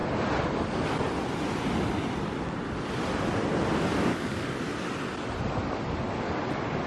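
Sea surf breaking and washing up a sandy beach in a steady rush, swelling a little about half a second in and again about halfway through, with wind rumbling on the microphone.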